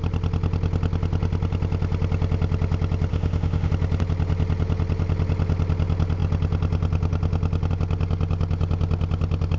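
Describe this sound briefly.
Motor launch's engine running steadily under way, a constant low drone.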